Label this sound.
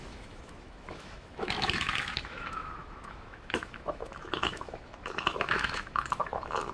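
soda pour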